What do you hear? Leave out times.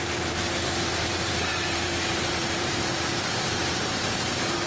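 Machine tool running as it machines and threads the neck of an aluminium scuba cylinder: a steady mechanical noise with a hiss and a steady hum, changing abruptly a few times.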